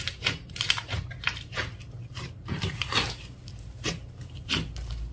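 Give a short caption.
Slime with mini balls mixed through it being squished and stretched, giving a dense run of irregular wet clicks, pops and crackles over a steady low hum.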